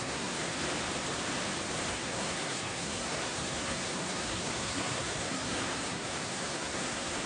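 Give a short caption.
Creek water rushing over rocks in rapids, a steady, loud, even rush.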